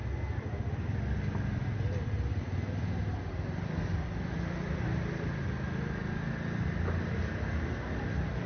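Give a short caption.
Low, steady rumble of car traffic on a town street, with indistinct voices of passers-by.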